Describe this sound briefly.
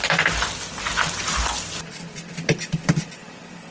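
Kitchen handling sounds: scattered sharp knocks and clinks from mixing minced meat by hand in a glass bowl and rolling out dough with a wooden rolling pin on a wooden board.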